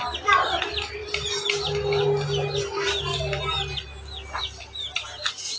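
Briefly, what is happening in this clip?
Domestic chicks peeping continuously, many short high peeps in quick succession, with hens clucking as they feed.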